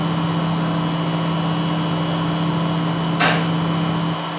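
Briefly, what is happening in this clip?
Beko front-loading washing machine's drum motor humming as it tumbles the load.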